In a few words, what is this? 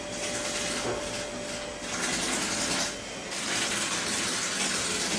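coypu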